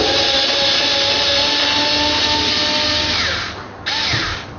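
Xiaomi Mijia 3.6 V rechargeable electric screwdriver running in reverse, its small motor and gearbox whirring steadily with a faint whine as it backs a screw out of wood. It stops about three and a half seconds in, then gives one short second burst.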